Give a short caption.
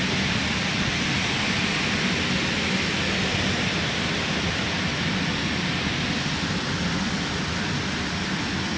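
Steady rushing hum of an electric inflatable blower fan running continuously to keep a bouncy castle inflated.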